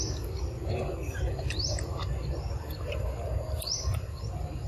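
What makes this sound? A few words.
bird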